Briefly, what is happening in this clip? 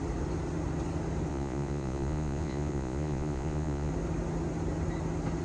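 Steady drone inside a passenger airliner's cabin on descent to land: engine and airflow noise with a constant low hum underneath.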